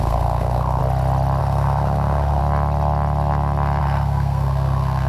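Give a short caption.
Single-engine Cessna's piston engine and propeller heard from inside the cabin, running at low power.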